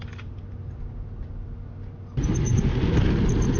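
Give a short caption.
Lego City trains rolling on plastic track close to the microphone.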